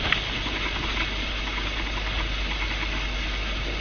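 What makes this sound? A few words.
puppy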